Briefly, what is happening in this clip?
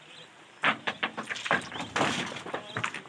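River stones thrown by hand into the steel bed of a dump truck, landing with a rapid run of thuds and clatters.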